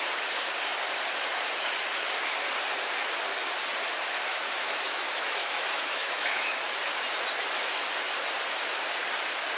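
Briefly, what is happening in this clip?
Heavy rain falling steadily on trees and foliage, an even hiss.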